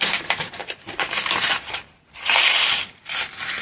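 Small clear plastic bag crinkling as it is handled and opened, in irregular rustles, with one louder burst about two and a half seconds in.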